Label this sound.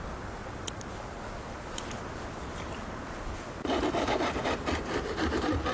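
bread peel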